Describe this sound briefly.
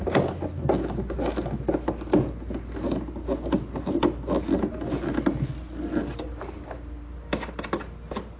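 Repeated small clicks and knocks of a Phillips screwdriver and hands working screws on a plastic headlight housing.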